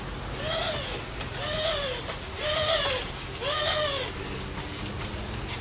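A bird calling four times, about a second apart, each call a short rise and fall in pitch.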